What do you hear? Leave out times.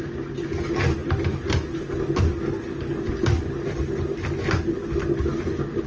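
Short, scattered taps and clicks as turmeric-coated hilsa fish steaks are handled, turned and rubbed on a ceramic plate, over a steady low hum.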